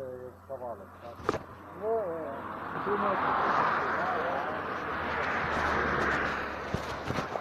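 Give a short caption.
Cars passing on a street, heard through a played-back recording: a swell of tyre and engine noise rises and fades, with faint voices and scattered clicks.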